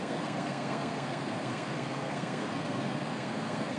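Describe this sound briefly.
Fire engines running at idle, a steady low hum, with faint voices in the background.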